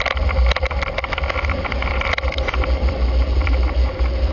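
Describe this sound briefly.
Wind buffeting the microphone of a bike-mounted camera on a moving bicycle: a steady, fluttering low rumble, with a few sharp clicks and rattles.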